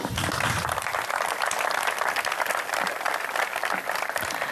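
Audience applauding with many scattered claps, fairly faint, thinning out near the end.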